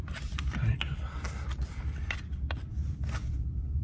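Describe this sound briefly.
Small clicks and rustling of needle-nose pliers and fingers working a rubber PCV hose loose from its fitting, twisting it free, over a steady low hum.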